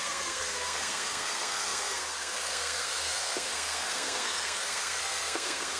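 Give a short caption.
Chainsaw cutting into a block of ice, running at high revs, its pitch wavering up and down over a dense hiss.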